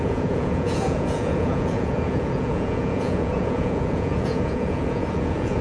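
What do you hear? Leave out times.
Diesel multiple unit running steadily at speed, heard from inside the driver's cab: an even rumble of engine and wheels on the rails, with a few light clicks here and there.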